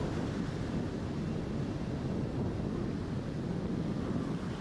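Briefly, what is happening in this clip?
Ocean surf breaking and washing in a steady rush, with wind buffeting the microphone.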